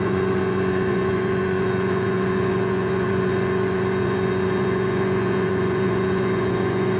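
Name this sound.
boat engine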